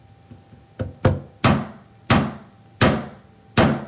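Six sharp knocks on a wooden desk, unevenly spaced and spreading out a little, each with a short ringing tail.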